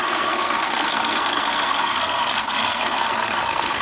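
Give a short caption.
Small corded power tool cutting through the sheet metal of a car fender.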